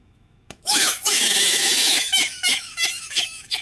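A man's loud scream, held at one pitch for about a second, starting about a second in after a brief hush. It is followed by short, choppy bursts of voice.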